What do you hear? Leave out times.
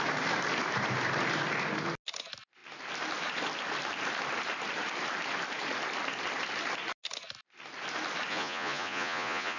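Audience applauding steadily.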